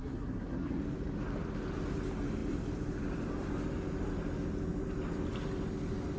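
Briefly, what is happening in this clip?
Sea-Doo personal watercraft engine idling steadily as the ski moves at slow, no-wake speed.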